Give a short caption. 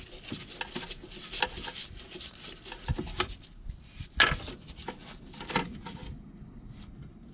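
Hands in nitrile gloves rubbing and scraping against plastic, wiring and sheet metal while working on the turn signal's wiring behind the fender. Irregular handling noise with a few sharp clicks and knocks.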